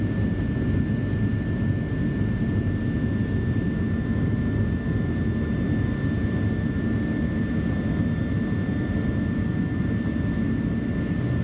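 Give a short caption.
Cabin noise of a Boeing 737-800 climbing out after takeoff, heard from a forward cabin seat: its CFM56-7B turbofan engines at climb power give a steady, low-heavy engine and air noise, with a thin, steady high whine above it.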